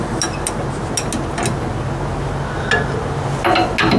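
Ratchet wrench clicking in short, irregular strokes as a nut on the truck's steering linkage is worked loose, with a few clicks in quick succession near the end.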